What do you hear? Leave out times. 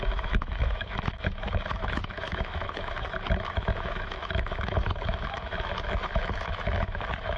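Waterfall pouring down a rock face close by, a loud steady rush of falling water, with a constant crackle of spray and droplets striking the camera.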